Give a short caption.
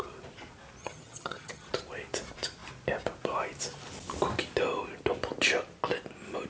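Close-miked whispering, broken often by short sharp clicks.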